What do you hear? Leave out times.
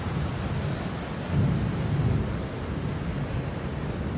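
Steady rain falling.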